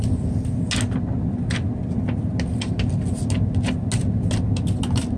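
Plastic protective film being peeled off a new smartphone's screen, giving irregular crinkling crackles and sharp clicks over a low steady hum.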